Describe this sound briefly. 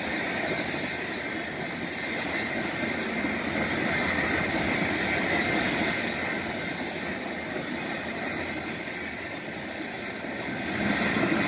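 A BNSF crude oil train's tank cars rolling steadily past, wheels running over the rails and crossing, with a steady high-pitched tone running through the rumble.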